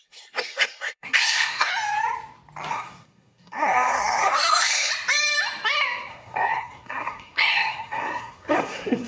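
Dog whining and yipping. A couple of gliding calls come in the first three seconds, then after a short pause a quick run of short, rising-and-falling whines and yips, one with a rapid waver.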